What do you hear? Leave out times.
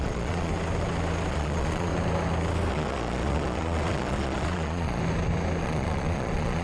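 Helicopter flying overhead.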